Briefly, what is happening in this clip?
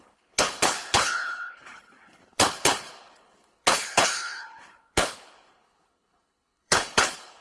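Rapid pistol fire, mostly quick pairs and short strings with pauses between, mixed with the clang of steel targets being hit, some of them ringing on briefly.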